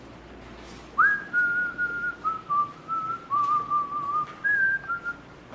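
A person whistling a short tune of about a dozen notes, starting about half a second in and stopping shortly before the end, over a low steady background hum.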